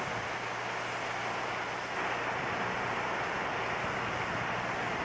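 Steady din of a sawmill's bandsaws and slab conveyor running, with a constant low hum under it.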